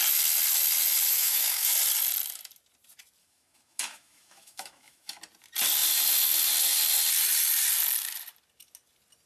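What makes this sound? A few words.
electric ratchet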